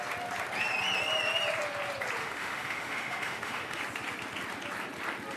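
Applause, with a brief high whistle and raised voices about half a second in.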